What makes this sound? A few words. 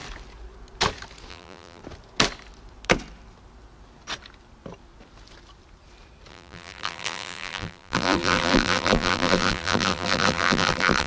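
saw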